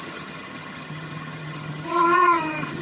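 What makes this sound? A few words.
voice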